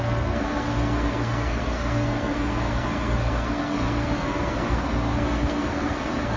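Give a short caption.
MTR East Rail Line MLR electric multiple unit standing at the platform, its onboard equipment giving a steady low hum.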